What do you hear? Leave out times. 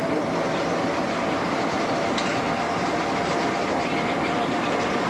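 MI79 electric multiple unit running along the line, heard from inside the driver's cab: a steady rumble of wheels on rails with a few faint clicks and a faint steady tone under the noise.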